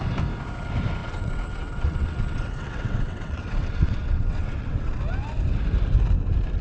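Wind buffeting the microphone, the loudest sound, over the thin steady whine of the Turbo Timber Evolution's electric motor as the RC plane taxis down the runway. The whine fades about four and a half seconds in, and a short rising whine follows shortly after as the throttle is moved.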